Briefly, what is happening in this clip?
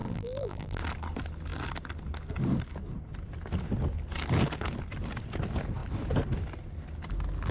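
Bison crowding a truck's open window for feed: repeated close knocks and bumps against the truck and microphone over a steady low rumble.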